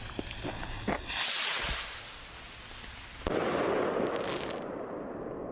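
A firework rocket from a Phantom and Ghost rocket set lifts off with a rushing hiss about a second in. About two seconds later it bursts suddenly into a mix of glittering pollen-type stars and crackle, with sharp crackling near the end.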